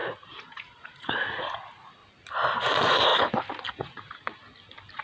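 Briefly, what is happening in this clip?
A person slurping fish-and-moringa soup off a spoon and chewing, with small spoon and mouth clicks.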